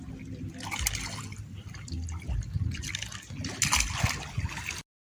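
Sea water splashing below a jetty as a hooked fish thrashes at the surface, with sharp splashes about half a second in and again about three and a half seconds in.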